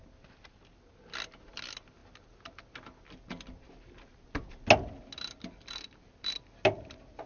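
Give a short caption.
Ratchet wrench clicking and metal tools knocking against the bolts of a motorhome's rear differential cover as they are loosened, in sharp irregular clicks and clanks.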